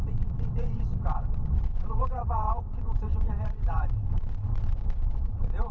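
Volkswagen Polo sedan driving, heard inside the cabin: a steady low engine drone with road rumble. Short snatches of a man's voice come in a few times.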